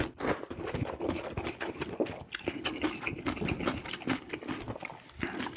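A person slurps a mouthful of instant ramen noodles with one loud slurp at the start, then chews with many quick, irregular wet mouth clicks.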